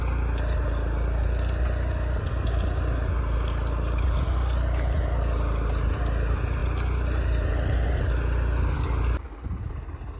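New Holland 3630 4x4 tractor's diesel engine running steadily under load while pulling a plough through the soil. Near the end the sound drops suddenly to a quieter, more distant engine.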